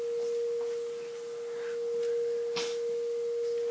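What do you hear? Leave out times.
Steady pure tone of about 440 Hz (the note A) from two loudspeakers fed the same signal. It swells and fades slowly as the listening position moves through the loud and quiet spots where the two waves add and cancel.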